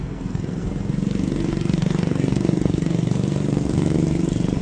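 Motorcycle engine running close by, growing louder about a second in and holding strong through the rest.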